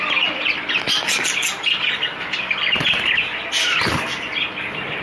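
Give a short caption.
Many small aviary finches chirping continuously, a dense twitter of short overlapping calls.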